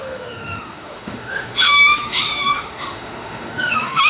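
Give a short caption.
A litter of American bully puppies whimpering and yipping in clusters of short, high-pitched, arching whines, with quieter pauses between them.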